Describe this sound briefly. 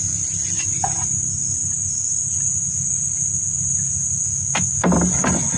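Steady high-pitched chorus of insects in flooded rainforest, unbroken throughout. A few short knocks cut in.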